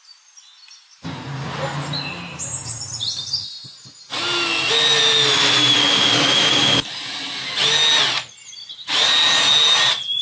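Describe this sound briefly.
Cordless drill boring concealed-hinge cup holes through a drilling jig into particle board.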